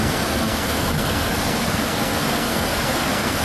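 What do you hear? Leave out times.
Torrential rain pouring down steadily in a thunderstorm downpour.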